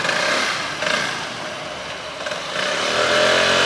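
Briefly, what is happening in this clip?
Honda SH150 scooter's single-cylinder four-stroke engine and exhaust going past close by again and again, the pitch and level rising as it approaches and dropping away after.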